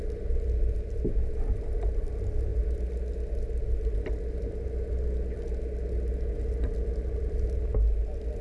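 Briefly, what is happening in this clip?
Underwater sound picked up by a GoPro in its waterproof housing.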